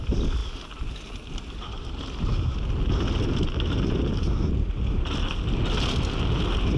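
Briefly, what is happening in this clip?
Wind buffeting the microphone of a downhill mountain bike ridden fast down a dirt trail, mixed with the tyres rolling over loose dirt and the bike rattling.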